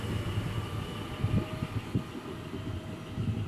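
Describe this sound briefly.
JR West 223 series 2000-番台 electric train pulling away from the platform.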